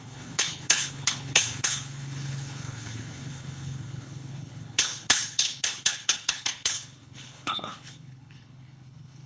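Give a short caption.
Hammer tapping a metal tip onto a motorcycle exhaust pipe outlet: clusters of sharp metallic strikes.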